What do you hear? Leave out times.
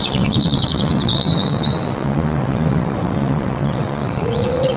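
European robin singing: about five short, high, quickly warbling phrases.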